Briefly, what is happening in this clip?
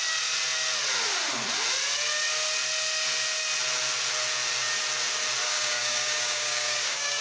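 Electric drill starting up and running at speed while drilling into the wall.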